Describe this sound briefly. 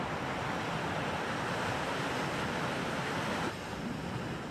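Lake Superior waves breaking, with strong wind blowing across the microphone: a steady, loud rush of noise.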